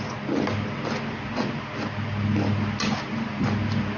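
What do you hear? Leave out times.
Crunchy bites and chewing of raw Indramayu mango slices dipped in petis sauce.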